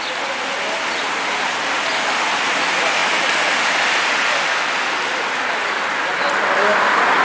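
Road racing bicycles passing in a group, their tyres hissing on wet asphalt; the hiss swells twice as bunches of riders go by.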